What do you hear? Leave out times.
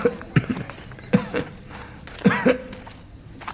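A man coughing again and again, in single coughs and short pairs, the sound of someone falling ill.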